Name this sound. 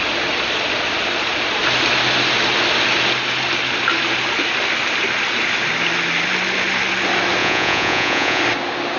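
pool waterfall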